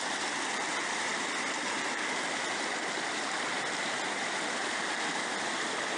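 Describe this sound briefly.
River water rushing over rocks in shallow rapids, a steady rush.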